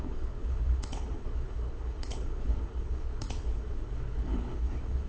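Four faint computer mouse clicks, about a second apart, as records are ticked and the Delete button is pressed, over a low steady hum.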